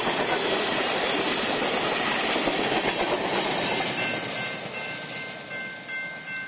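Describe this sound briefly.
Empty freight cars, tarped aluminium gondolas, rolling past on steel wheels with a steady rumble and rail noise.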